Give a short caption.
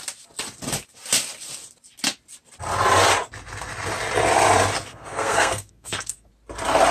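Hard skateboard parts (metal trucks, mounting bolts, plastic rails and riser pads) are set down one after another on a workbench, giving a string of sharp clacks and clinks.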